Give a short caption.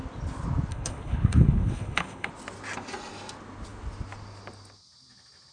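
Brittle, rust-eaten sheet metal from an old church cross crackling, clicking and snapping as gloved fingers break and crumble it, with a few dull thumps and a faint low hum beneath.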